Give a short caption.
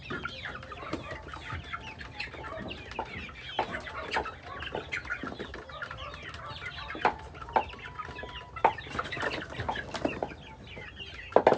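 A small flock of chickens clucking while they feed, with many sharp taps and clicks and a few louder knocks among them.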